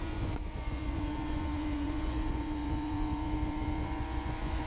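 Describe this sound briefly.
Sport motorcycle's engine at high revs, heard from the bike itself while it is ridden at speed.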